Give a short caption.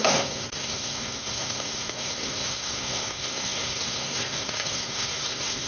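Diced onion and tomato sizzling steadily in oil in a frying pan, with a spatula scraping and clicking against the pan as the vegetables are stirred.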